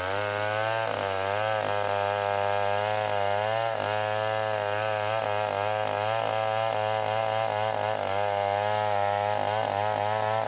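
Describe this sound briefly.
Chainsaw ripping lengthwise through a ulin (Bornean ironwood) log, running loud at full throttle with a wavering pitch.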